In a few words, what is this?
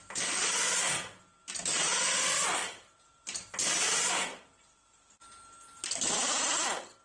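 impact driver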